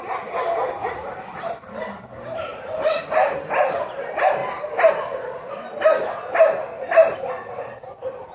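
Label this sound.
dog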